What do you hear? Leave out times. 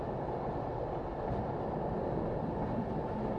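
Diesel train running along the track at speed.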